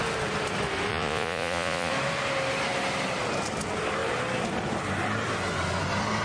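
Off-road 4x4's engine working hard under load: a steady low drone with a wavering whine that rises and falls over it, and a constant hiss on top.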